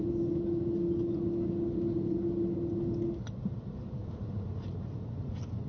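Steady hum of an Airbus A330-300 cabin at the gate, ventilation air and machinery, with a steady tone that cuts off abruptly about halfway through, leaving a quieter rumble.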